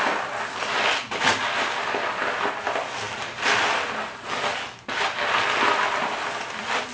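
A plastic spoon stirring a dry mix of Cheerios, M&Ms and dry-roasted peanuts in a plastic tub. The pieces rattle and rustle against each other and the tub in several uneven swells, with a few sharp clicks.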